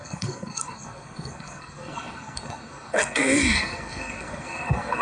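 A woman lets out one short explosive burst of breath, like a sneeze, about two and a half seconds in; she has a sore throat. Crickets chirp in a steady, even rhythm behind it.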